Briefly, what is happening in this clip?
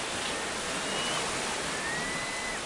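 Steady wash of sea water, like small waves on open sea.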